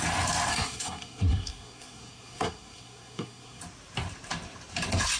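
Black-throated monitor lizard's claws tapping and scraping on a wooden ramp as it climbs down: faint, irregular clicks, with one dull thump about a second in and a sharper scrape near the end.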